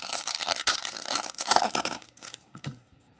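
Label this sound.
card pack wrapper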